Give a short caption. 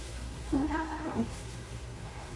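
A cat hidden under a blanket gives two drawn-out, wavering meows.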